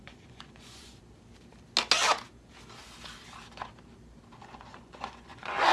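A zipper set into an EVA foam bracer being undone as the bracer comes off the forearm: a short rasp starting sharply about one and a half seconds in, then a longer rasp that swells near the end.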